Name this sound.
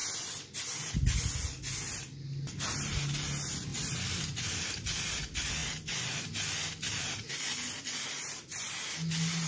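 sandpaper, spray can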